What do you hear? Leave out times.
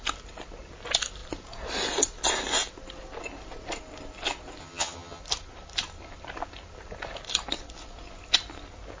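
Close-miked eating.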